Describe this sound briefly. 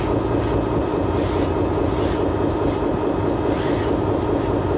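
Scale RC excavator's track drive motors and track links running as it crawls along a trailer deck: a steady whirring, fast rattling clatter.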